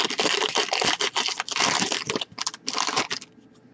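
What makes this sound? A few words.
card pack wrapper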